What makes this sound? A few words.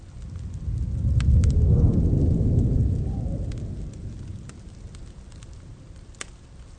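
thunder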